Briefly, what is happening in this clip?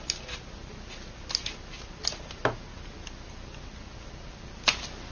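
Crisp folded-paper origami bat handled with scattered paper crinkles.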